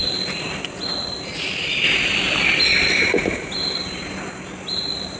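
Soft rustle of a paper banknote being pushed through the slot of a donation box, then a single short knock about three seconds in. A faint high chirp repeats about once a second.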